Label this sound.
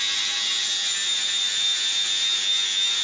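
angle grinder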